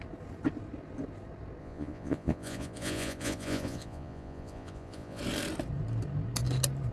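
Cotton fabric pieces rustling and sliding as they are handled, with a few light clicks, two longer rustles in the middle, and a low hum near the end.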